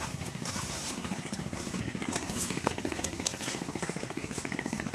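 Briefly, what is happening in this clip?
A small engine running steadily with a fast, even pulsing beat as it travels a rough forest trail, with scattered sharp clicks and snaps over it.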